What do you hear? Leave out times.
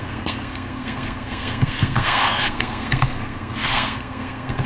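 Sparse keystrokes and clicks on a computer keyboard, a few at a time with pauses between, over a faint steady low hum.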